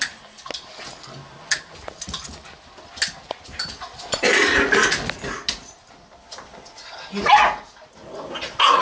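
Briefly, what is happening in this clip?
A pit bull puppy and a wolf-hybrid dog play-fighting.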